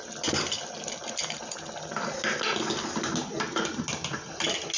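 Irregular metal clinks and knocks as the lid is fitted and closed on a pressure cooker.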